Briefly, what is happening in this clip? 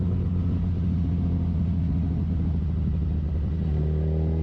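Suzuki GSX-R1000 K8's inline-four engine running under way, its note rising and falling with the throttle.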